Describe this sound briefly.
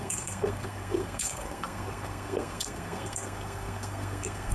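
Person quietly chewing a mouthful of noodles, with soft wet mouth sounds and scattered light clicks.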